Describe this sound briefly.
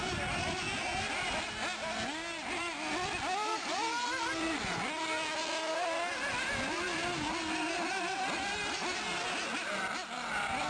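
Several 1/8-scale R/C buggies and short-course trucks racing on a dirt track, their motors overlapping and revving up and down as the cars accelerate and brake.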